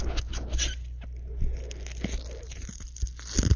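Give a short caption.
Scratchy tearing and crackling of small objects handled right at a binaural 3D microphone.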